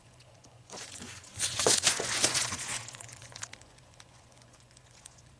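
Crinkling and rustling of crinkly material being handled, in two short bursts about a half and one and a half seconds in, with a few small clicks.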